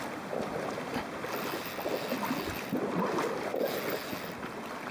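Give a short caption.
Fly reel spinning against its drag as a big steelhead runs, pulling backing off the spool.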